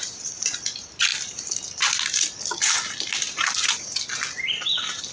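Footsteps crunching irregularly through dry leaf litter and twigs, with a short rising bird call late on.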